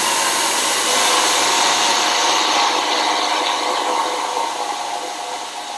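Vertical milling machine running, its end mill cutting a step along a metal bar clamped in a vise: a steady whine over a hiss of cutting, easing off over the last two seconds or so.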